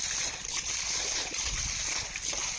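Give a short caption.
Muddy water splashing and sloshing as a steel bowl scoops it out of a shallow drained pond and throws it aside, with hands working in wet mud.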